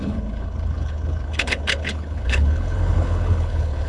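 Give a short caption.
Tractor air filter element being handled and pushed into its metal air cleaner housing.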